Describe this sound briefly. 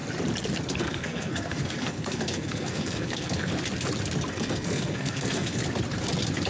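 Water splashing and lapping around small outrigger fishing canoes, with frequent short knocks and splashes from paddles and poles.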